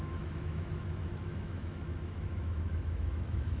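A steady low rumble of background noise that holds level throughout, with no speech.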